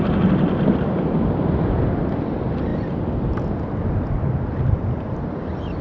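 Wind buffeting the microphone on an open small boat, with a steady rush of wind and water around the hull.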